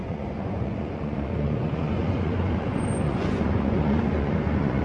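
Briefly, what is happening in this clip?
Horizontal hydraulic cardboard baler running steadily with a low hum as the ram pushes the strapped bale out, broken by a few sharp clunks.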